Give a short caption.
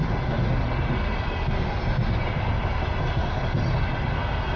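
Container freight train rolling past.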